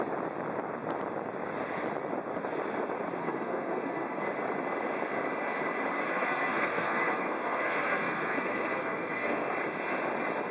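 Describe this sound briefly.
A twin-engine jet airliner's turbofan engines running at taxi power as it rolls past and lines up for takeoff.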